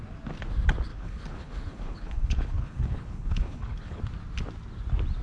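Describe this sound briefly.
Footsteps of someone walking on a concrete sidewalk: quiet, regular shoe steps at a steady walking pace over faint outdoor background.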